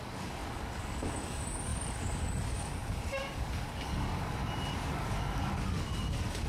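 1992 Spartan Gladiator fire engine's diesel engine running as the truck backs up. A short toot about halfway in, then its back-up alarm beeping steadily, a little under two beeps a second.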